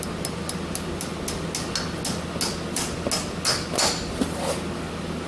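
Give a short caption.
Farrier's driving hammer striking a horseshoe nail into the hoof wall.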